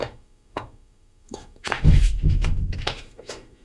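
Pages of a paperback book being handled and turned by hand: a few faint clicks, then soft paper rustling with a low bump of handling noise about two seconds in.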